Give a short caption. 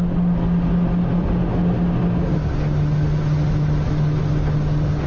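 Boat's motor running under way, with heavy wind and water rush.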